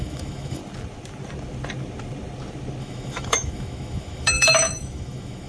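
A machine's engine idling steadily, with a faint click and then, about four and a half seconds in, a sharp metallic clink that rings briefly, metal struck against metal.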